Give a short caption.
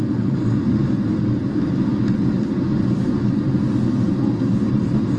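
Steady low rumble of a jet airliner's engines and rushing air, heard inside the cabin during the descent.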